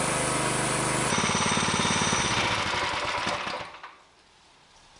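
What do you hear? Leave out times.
Small single-cylinder kart engine running steadily under load, chain-driving the hydraulic pump of a homemade dyno on a chain-stretching break-in run.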